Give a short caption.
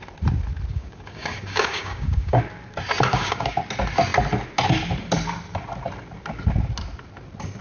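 Handling noise from a plastic recessed TV box and its cables: irregular clicks, knocks and rustles as the cables are fed through the box and the box is fitted into a drywall cutout.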